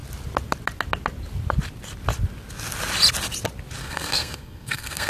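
Charcoal being crushed and ground into powder in a shell with the end of a wooden stick: dry crunching and scraping, with a quick run of about six sharp clicks about a second in.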